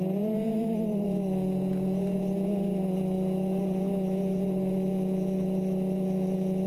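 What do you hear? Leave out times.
DJI Flamewheel F330 quadcopter's four electric motors and propellers, heard up close from the camera mounted on the craft.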